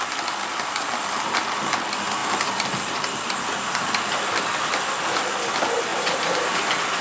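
TT-scale (1:120) model train of tank wagons rolling along the layout's track: a steady rolling rush of small metal wheels on rail, with faint light clicks running through it.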